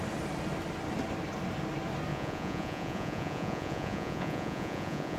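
Whole cardamom pods frying gently in ghee in a wok while a spatula stirs them, over a steady, even rushing hum.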